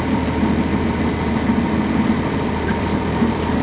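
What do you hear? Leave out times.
Cummins ISC six-cylinder diesel of a NovaBus RTS transit bus heard from on board, running at a steady pitch.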